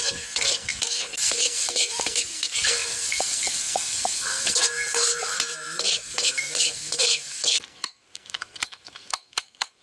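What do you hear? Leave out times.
Chopped tomatoes sizzling in hot oil in a black iron kadai while a steel ladle scrapes and stirs them.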